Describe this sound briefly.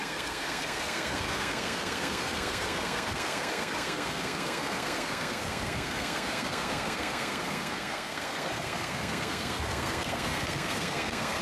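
Small waves washing up over sand and around boulders at the water's edge.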